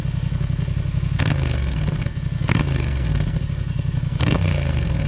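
Yamaha MT-07's parallel-twin idling through a Shark DSX-10 full exhaust system with its dB-killer fitted, blipped three times, each rev falling back to idle. It pops on the overrun.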